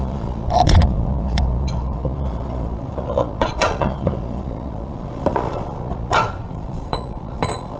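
Sharp metallic clinks and taps of a 7/8 wrench being fitted onto and worked against a crusty, PB Blaster-soaked downstream oxygen sensor on the exhaust pipe, a dozen or so strikes at irregular intervals, as he tries to break the sensor loose.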